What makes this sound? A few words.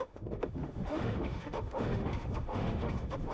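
snowmobile engine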